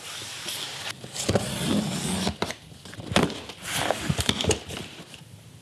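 Taped cardboard shipping box being cut and opened: tape slit with a knife, cardboard flaps scraping and packing paper rustling, with several sharp knocks.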